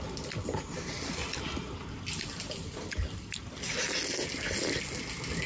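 Close-up mouth sounds of eating juicy watermelon. Scattered wet chewing clicks come first, then a denser stretch of crunchy biting into a slice about four seconds in.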